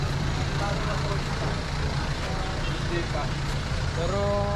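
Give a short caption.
Street traffic noise with a motor vehicle engine running steadily as a low hum, and passers-by talking intermittently.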